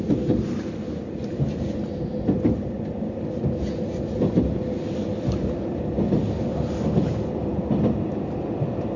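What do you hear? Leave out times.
Running noise inside a JR Hokkaido 789-series electric limited express: a steady low rumble of wheels on rail under a steady hum.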